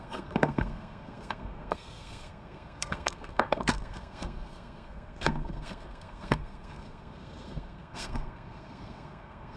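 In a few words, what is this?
tool handling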